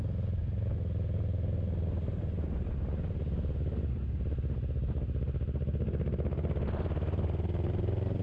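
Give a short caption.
Motorcycle engine running under way, a steady low drone whose pitch climbs several times as it is throttled up.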